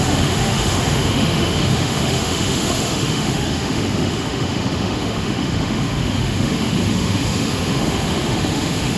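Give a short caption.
Steady rushing hum of machinery on a battery-pack laser welding production line.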